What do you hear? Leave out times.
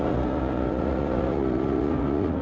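2023 Ducati Monster SP's 937 cc L-twin engine and exhaust at speed, with wind rush.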